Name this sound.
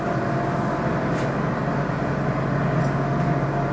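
machine hum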